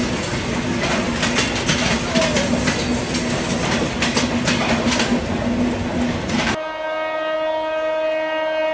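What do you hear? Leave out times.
Bangladesh Railway intercity passenger coaches rolling past, their wheels clattering over the rail joints.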